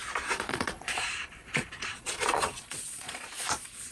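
Pages of a picture book being turned by hand: faint paper rustling with a few light taps and clicks, two sharper ones partway through and near the end.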